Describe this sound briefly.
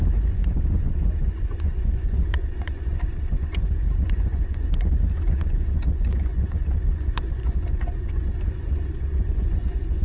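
Heavy rain on an outdoor camera microphone: a loud, constant low rumble with frequent sharp ticks of drops striking close to the mic.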